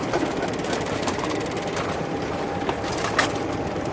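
A few light clicks and taps as crabs are handled and measured with a plastic crab gauge at a wire crab ring, over steady background noise.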